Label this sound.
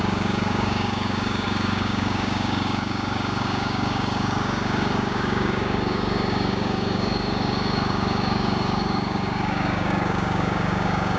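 lawn mower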